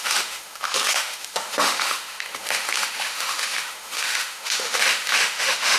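Heavy Lowa hiking boots trampling fresh vegetable stalks and leaves on a cardboard sheet: repeated wet crunching and crackling as the stalks snap and squash underfoot, in irregular bursts.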